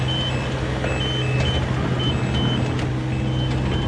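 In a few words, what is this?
mini excavator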